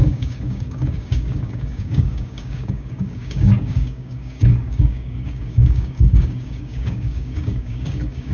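Hand-turned oil filter cutter working around a spin-on oil filter can: irregular creaks, scrapes and knocks as the can is rotated against the cutter, with the sharpest knock about four and a half seconds in.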